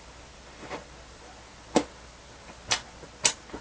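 Chewing a mouthful of burger with the mouth closed: a handful of short, sharp mouth clicks and smacks, roughly a second apart, over a quiet background.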